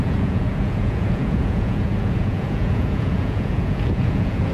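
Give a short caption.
Steady low rumble of a coastal-class ferry's engines and hull, heard on its lower vehicle deck.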